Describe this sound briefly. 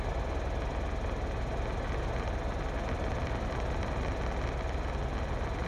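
Helicopter in flight: loud, steady rotor and engine noise with a deep rumble and a faint steady whine running through it.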